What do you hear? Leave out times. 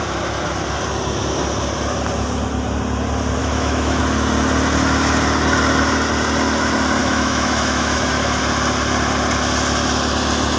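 Tractor-driven wheat thresher running steadily: the tractor engine's drone under the whirr of the thresher's drum, belts and blower.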